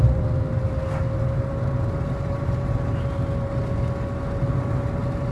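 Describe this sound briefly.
Interior sound of a 2008 Nissan Altima with a CVT accelerating on the road: a low engine and road rumble with a steady whine that rises slowly in pitch as the car gains speed.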